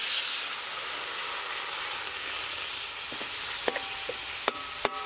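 Water sizzling as it hits shrimp paste in a hot steel wok, a steady hiss that is strongest at first. From about four seconds in, a metal spatula stirs and strikes the wok three times with ringing clanks.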